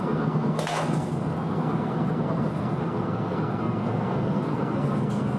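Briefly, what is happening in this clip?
Diesel railcar running, heard from inside.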